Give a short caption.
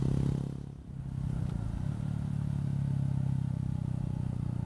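Suzuki Gixxer 150's single-cylinder four-stroke engine running under way, heard from the rider's seat. Its pitch rises and falls with the throttle, and the sound drops briefly several times.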